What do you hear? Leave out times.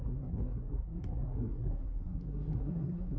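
A car's engine, heard from inside the cabin, being driven hard through an autocross course. The engine rises in pitch under acceleration several times and drops back between, over a constant low drone and road noise.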